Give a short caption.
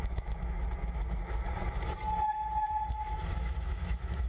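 Wind buffeting the microphone of a camera on a moving bicycle.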